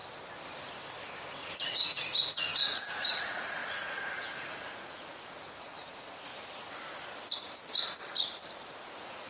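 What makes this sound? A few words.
bird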